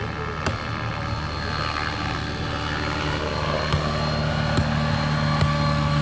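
Electric scale RC model helicopter flying past, its rotor and motor whine growing louder as it comes closer. Sharp ticks sound about once a second throughout.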